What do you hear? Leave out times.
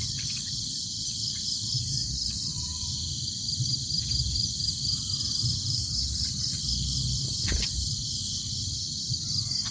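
Steady chorus of insects, a continuous high buzz with rapid even pulsing, over a low rumble, with a few short faint clicks or chirps.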